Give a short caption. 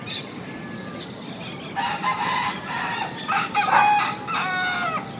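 A rooster crowing several times, each crow a drawn-out call, over a steady high chirring of insects and scattered bird chirps.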